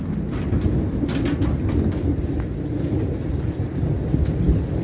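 Thunder rumbling low and continuously, swelling slightly, with a few faint raindrop ticks.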